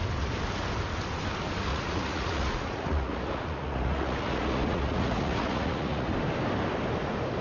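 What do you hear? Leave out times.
Whitewater rapids rushing steadily, heard from a kayak running through them close to the water.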